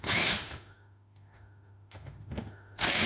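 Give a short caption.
Cordless DeWalt power driver spinning out screws from a framing nailer's housing in short runs with a motor whine.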